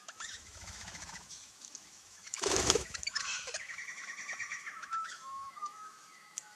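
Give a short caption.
Parrots' wingbeats as the flock flushes off the ground, ending just as it begins.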